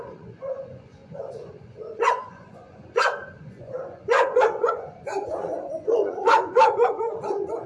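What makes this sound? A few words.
dog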